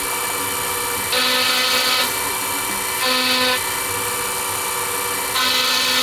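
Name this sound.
milling machine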